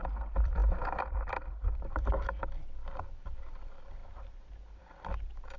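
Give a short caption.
Water rushing and gurgling over an underwater camera housing as a free-diving spearfisher swims, with a steady deep rumble and swelling washes of noise.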